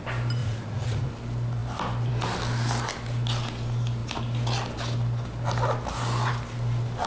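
A knife slicing a zucchini on a plastic cutting board: scattered short cuts and taps on the board. Under them runs a low hum that pulses about twice a second.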